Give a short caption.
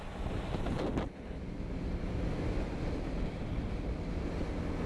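Wind rushing over the microphone of a moving motorcycle, with the TVS Apache RR310's single-cylinder engine running beneath it as the bike slows from highway speed.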